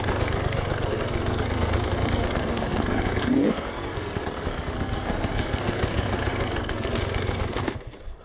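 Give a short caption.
On-board enduro dirt bike engine running under way on a dirt trail.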